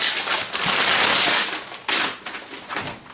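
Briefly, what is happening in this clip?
Gift wrapping paper being torn off a box and crumpled by hand, in crackling, rustling bursts.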